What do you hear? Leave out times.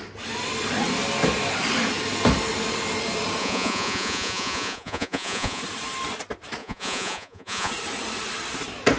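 Stick vacuum cleaner running steadily on wooden stairs, with several sharp knocks.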